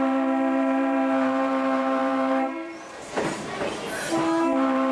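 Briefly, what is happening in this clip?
Multi-chime train horn sounding several tones together in four blasts: two long ones.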